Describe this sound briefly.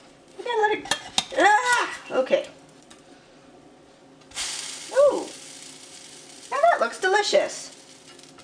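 Metal spatula scraping against a stainless steel frying pan in short squeaky strokes as a pancake is worked loose and flipped.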